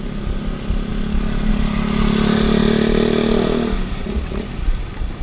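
A motor vehicle passes close by: its engine note swells over about two seconds, peaks, then fades. A steady low rumble of wind and road noise runs underneath.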